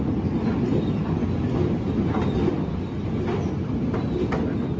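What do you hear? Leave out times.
Potato sorting line running: the grader and its conveyor belts rattle steadily, with scattered sharp knocks of potatoes tumbling along the belts and dropping into crates.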